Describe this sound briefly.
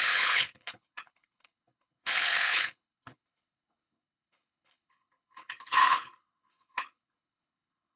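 Small cordless electric screwdriver driving screws into an aluminium frame.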